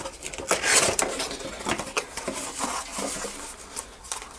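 Cardboard packaging being handled: scraping and rustling of cardboard sliding against cardboard, with light ticks and taps. It is loudest about a second in.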